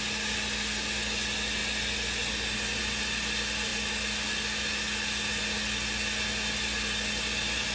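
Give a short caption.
Thermwood CNC router spindle running at speed while machining a block. Its steady machine noise holds a constant low hum and several high steady tones over a hiss, without change.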